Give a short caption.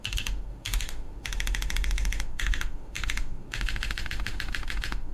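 Mode Loop TKL mechanical keyboard with Obscura switches, a carbon fiber plate and GMK keycaps being typed on, in quick runs of keystrokes broken by short pauses.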